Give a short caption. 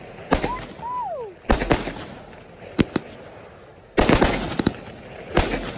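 Fireworks going off: a dozen or so sharp bangs at uneven intervals, some in quick clusters of three or four.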